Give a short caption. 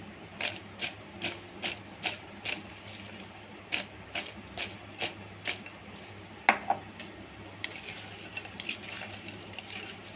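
Fried potato pieces being tossed and stirred with dry spice mix in a glass bowl with a wooden spatula: irregular light clicks and knocks of the spatula and potatoes against the glass.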